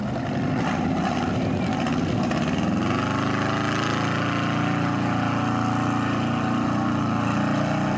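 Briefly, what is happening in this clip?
Mud truck engines held at high revs while churning through mud, a sustained loud drone that wavers in pitch.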